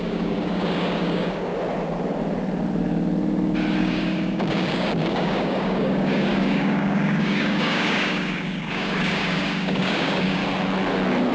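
Aircraft engine drone with rushing air: a steady hum that steps in pitch a few times and bends near the end.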